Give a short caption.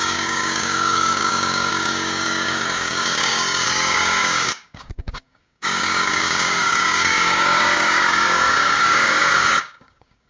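Pneumatic air chisel hammering on sheet steel in two long, loud bursts.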